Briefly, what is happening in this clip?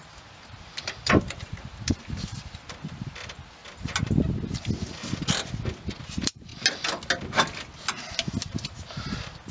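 A wrench clinking and scraping on a screw-type radiator hose clamp as it is worked loose, with irregular sharp metal clicks and the rubbing and handling of the rubber hose being twisted.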